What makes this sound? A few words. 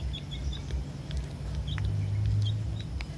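bird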